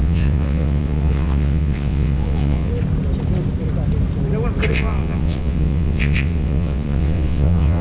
Amur river bank, Khabarovsk, Khabarovskiy kray, Russland - Fishermen talking and port rumbling at the river bank of Amur
Fishermen, port, river, pedestrians. Listened to from promenade at the beach. Binaural recording with Tascam DR-07 and Soundman OKM Klassik II.
Khabarovsk, Khabarovskiy kray, Russia, 2 November 2015